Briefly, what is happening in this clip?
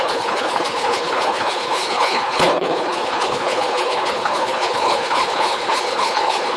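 Power hammer running with rapid, continuous blows on hot steel held in tongs under a texturing top tool.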